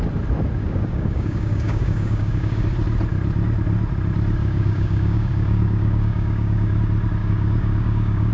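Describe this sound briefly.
Motorcycle engine running steadily at low revs.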